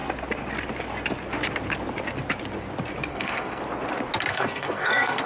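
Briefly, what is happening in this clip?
Picks and shovels striking rock and gravel.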